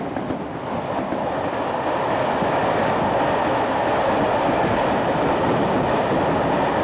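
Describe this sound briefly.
Freight train running through a station behind an electric locomotive: the locomotive approaches with some steady tones.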